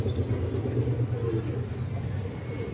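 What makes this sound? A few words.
pigeon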